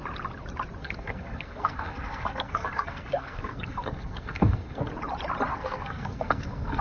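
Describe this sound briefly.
Paddle strokes dipping and splashing in calm water beside a small boat's hull, with a few sharp knocks against the hull.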